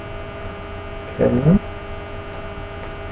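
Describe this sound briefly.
Steady electrical hum made of several level tones at a low level.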